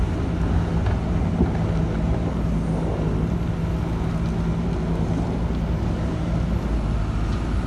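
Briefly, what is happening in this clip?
Diesel engine of a Sumitomo SH210-5 hydraulic excavator running steadily under load while it loads a dump truck.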